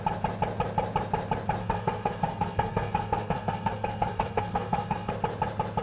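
Exhaust of a 1951 Lister diesel engine running steadily on waste vegetable oil, puffing out of a long length of water pipe used as a silencer: an even beat of about six puffs a second.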